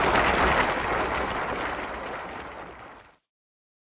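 Studio audience applauding, the clapping fading steadily and cutting off about three seconds in.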